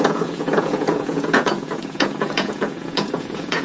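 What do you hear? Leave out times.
Banana slices sizzling in hot ghee in a nonstick pan while a wooden spatula stirs and turns them, with frequent sharp taps and scrapes of the spatula against the pan.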